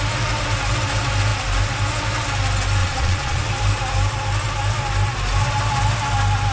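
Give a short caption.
1957 Chevrolet Bel Air's 350 small-block V8, with headers and Flowmaster dual exhaust, running at idle.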